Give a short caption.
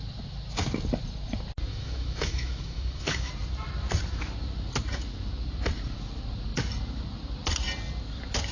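Hand hoe chopping into clumpy soil.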